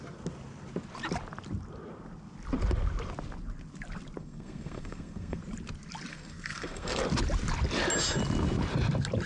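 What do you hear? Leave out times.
Water splashing beside a plastic fishing kayak as a hooked largemouth bass is fought and netted, with irregular sharp knocks of the rod, net and gear against the hull.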